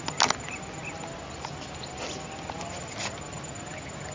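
A steady high-pitched insect drone, with one sharp click about half a second in and a few faint ticks and short faint calls after it.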